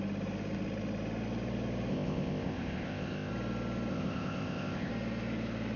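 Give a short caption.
Kubota compact tractor's diesel engine running steadily under way.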